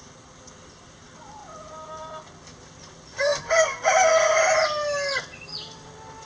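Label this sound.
rooster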